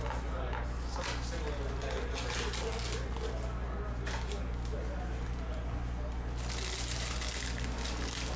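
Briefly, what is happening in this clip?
Hands opening a cardboard Panini Absolute basketball card box and handling its packaging and cards: scattered sharp clicks and taps.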